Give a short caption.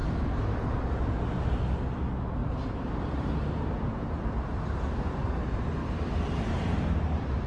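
Urban road traffic close by: cars and heavy vehicles passing.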